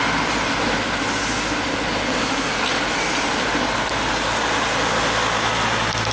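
Steady low mechanical rumble, vehicle-like engine noise with a low hum that swells slightly near the end, and a few faint high ticks.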